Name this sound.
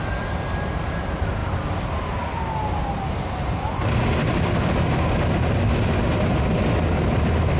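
gas leak fire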